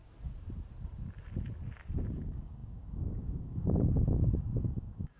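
Wind buffeting the microphone: an irregular low rumble that swells to its loudest about three and a half seconds in and cuts off suddenly near the end.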